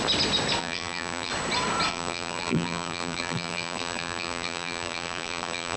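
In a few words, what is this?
insects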